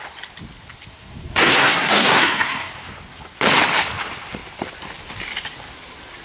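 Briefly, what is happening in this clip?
Pistol shots fired in strings during a practical shooting stage: four fast shots, a pause, a pair, a single shot.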